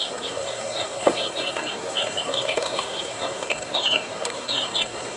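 Two-week-old baby chicks peeping: short, high, downward-slurred peeps, a few a second at an irregular pace, faint.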